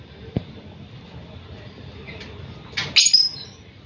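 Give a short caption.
Lovebird calling.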